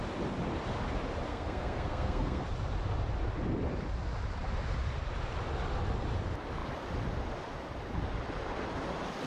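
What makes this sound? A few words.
wind and surf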